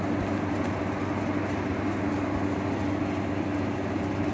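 Steady mechanical hum with a constant low tone and a faint even hiss, unchanging throughout.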